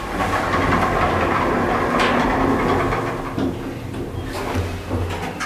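Thyssenkrupp Evolution machine-room-less traction elevator: a short beep as a car button is pressed, then a steady rush of the car doors closing and the car setting off upward, with a faint low hum a few seconds later.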